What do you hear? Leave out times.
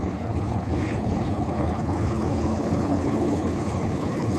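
NASCAR Cup Series stock cars' V8 engines running at racing speed as cars go past one after another.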